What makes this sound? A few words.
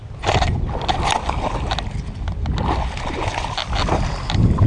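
fish splashing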